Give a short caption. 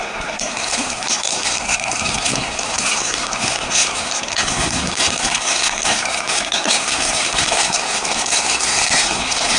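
Metallic foil gift wrap crinkling and crackling as it is handled and torn open, with sharp, irregular crackles scattered throughout.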